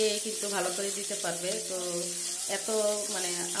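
A woman talking over the sizzle of fish pieces shallow-frying in oil in a metal karahi, a spatula turning them.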